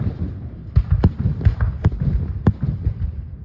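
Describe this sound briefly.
Aerial fireworks shells bursting: a dozen or so sharp bangs at uneven gaps, with a low rumble and crackle between them.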